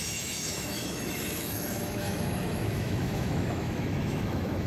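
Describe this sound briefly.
Freight train at a grade crossing.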